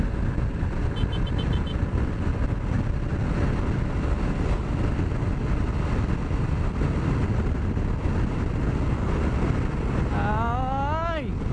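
Heavy wind rush over the microphone and the steady drone of a 2020 Yamaha NMAX scooter's engine held at full throttle near its top speed on the stock CVT, the speed creeping up slowly.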